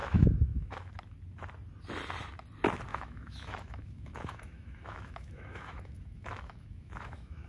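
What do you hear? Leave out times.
Footsteps of a person walking on a packed dirt forest trail, an uneven run of soft crunches and scuffs.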